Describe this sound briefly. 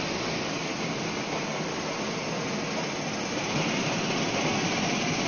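Buckwheat disc-hulling machine and its vibrating sieve running.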